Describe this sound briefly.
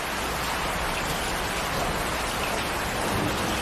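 Steady rainfall: an even, unbroken hiss of falling drops.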